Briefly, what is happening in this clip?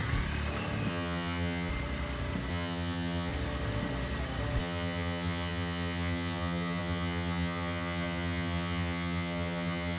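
Volkswagen 1.4 TDI three-cylinder turbo-diesel engine idling steadily.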